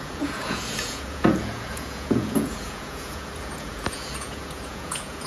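Eating sounds: a fork tapping and scraping in a bowl of noodles, a few short knocks and clinks.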